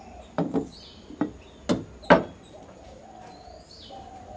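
Clay cookware and a kettle knocking as they are handled and set down on a wooden table: five sharp clatters in the first half, the last the loudest. Birds chirp in the background.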